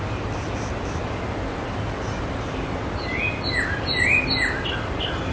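A wren sings a quick phrase of chirping notes about three seconds in, sweeping up and down and ending in a few short repeated notes, over a steady background hiss of outdoor noise.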